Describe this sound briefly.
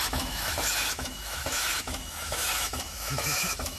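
Train running.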